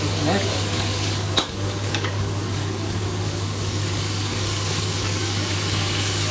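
Shredded vegetables sizzling in a hot wok while a slotted metal spatula stirs them, with a sharp clank of the spatula against the wok about a second in. A steady low hum runs underneath.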